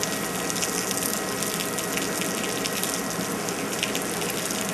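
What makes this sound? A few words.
rain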